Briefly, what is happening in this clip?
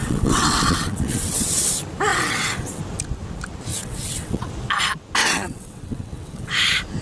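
A man gasping and hissing through an open mouth.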